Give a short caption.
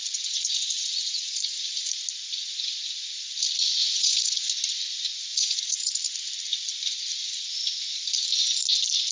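Hawfinch cracking sunflower seeds and rummaging through a tray of loose husks: irregular crisp clicks and rattles over a steady hiss. The sound is thin, with no low end.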